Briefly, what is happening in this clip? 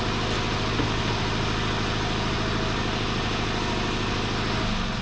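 Fiat 126p BIS two-cylinder engine running steadily.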